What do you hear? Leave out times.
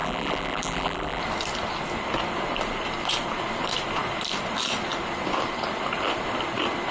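Close-up eating sounds of a person eating rice and curry by hand: wet chewing, lip smacks and many small mouth clicks.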